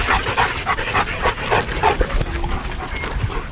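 Dog panting in quick, regular breaths.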